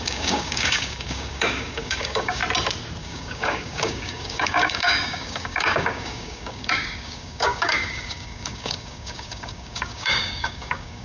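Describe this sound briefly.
Hand tool scraping and clicking against an Eaton drum-brake shoe's return spring and pin as the spring is pried and hooked into place, with irregular small metal clicks and a few sharper clinks that ring briefly.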